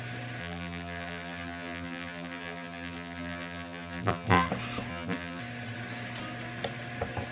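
Small hard objects clinking and tapping as they are handled on a desk: a cluster of knocks about halfway through, then a few separate sharper ticks. A steady low hum runs underneath.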